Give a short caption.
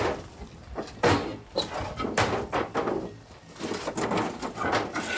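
Old wooden wall boards being pried and knocked loose with a crowbar: irregular knocks, bangs and cracking of wood.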